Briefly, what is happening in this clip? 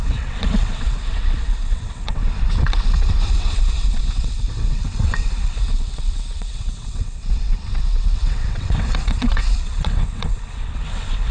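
Wind buffeting an action camera's microphone while snowboarding downhill, with the board scraping and hissing over the snow and occasional knocks as it hits bumps.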